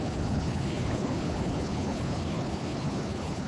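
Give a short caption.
Sea waves breaking and washing over rocks in a steady rush of surf.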